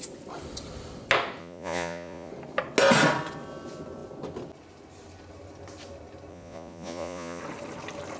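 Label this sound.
pepper mill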